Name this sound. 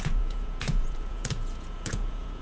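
clicking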